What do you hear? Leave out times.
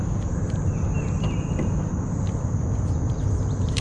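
Steady low hum of a small boat's motor pushing the boat along slowly, under a continuous high-pitched drone of insects.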